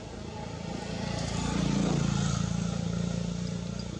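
A motor vehicle passing by, its engine growing louder to a peak about two seconds in and then fading.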